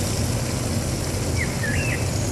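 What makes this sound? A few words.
bird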